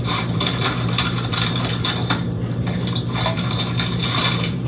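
Paper and plastic bags rustling and crinkling as takeout food and a cookie package are handled and set down, uneven crackles over a low steady hum.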